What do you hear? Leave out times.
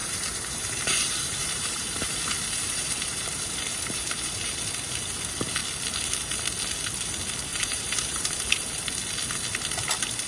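Chicken sizzling in a cast-iron skillet over a wood fire, with scattered pops and crackles.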